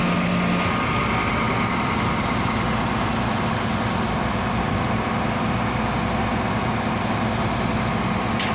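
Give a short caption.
Tow truck engine running steadily, with a few short air hisses and knocks along the way.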